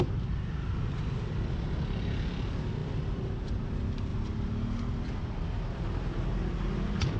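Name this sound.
cleaver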